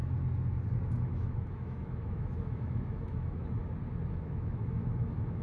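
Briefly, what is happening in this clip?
Steady low engine and tyre rumble of a car driving at road speed, heard from inside its cabin.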